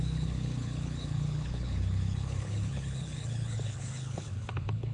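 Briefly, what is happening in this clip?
WPL D12 RC mini pickup's electric motor and metal-driveshaft drivetrain humming low and unevenly as the truck crawls at low speed.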